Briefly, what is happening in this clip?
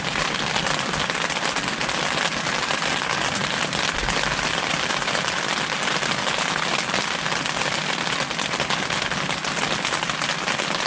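Steady rain falling on the fabric of a Discovery Adventures Lake Tahoe II pop-up tent, heard from inside: a dense, even patter of drops on the canopy, which has no rain fly over it.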